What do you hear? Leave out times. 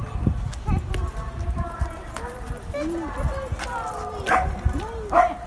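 People's voices talking and calling in short phrases outdoors.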